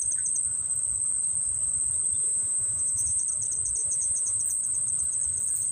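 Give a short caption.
Insect chorus: a steady high-pitched whine.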